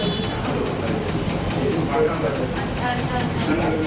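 Indistinct, overlapping talk from several people around a meeting table, over a steady low rumble.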